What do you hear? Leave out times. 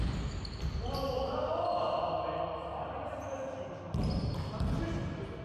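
Basketball bouncing and thudding on a hardwood gym floor during a game, with repeated sharp impacts, amid players' voices and the echo of a large sports hall.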